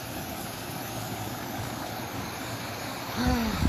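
Small mountain stream running steadily over mossy rocks. A man's voice briefly cuts in near the end.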